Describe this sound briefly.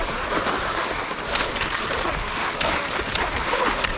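Skis sliding and scraping over snow.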